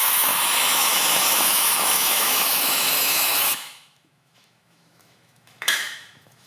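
Compressed-air blow gun blasting a pull string through the inside of a handlebar tube: a loud steady hiss of air for about four seconds that cuts off, then one short second blast near the end.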